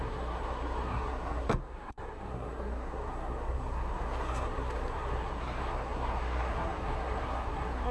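Steady outdoor rumble and hiss, with a single sharp knock about one and a half seconds in as the car's rear door is shut, followed by a brief gap in the sound.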